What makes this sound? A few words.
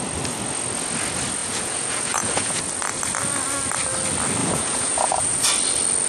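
golf club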